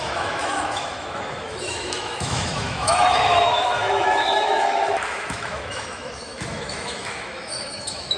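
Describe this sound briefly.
Volleyball play in a gym: players calling and shouting to each other, with sharp knocks of the volleyball being hit and bouncing on the hardwood court, echoing in the large hall.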